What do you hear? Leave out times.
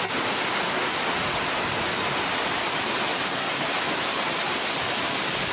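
Virginia Falls' main drop and the cascade below it: a loud, steady roar of falling and rushing water, mixed with wind noise on the microphone.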